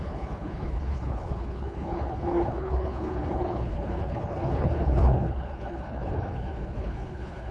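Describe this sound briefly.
Running noise inside a JR East E233 series commuter electric train car: a steady rumble of wheels on rail.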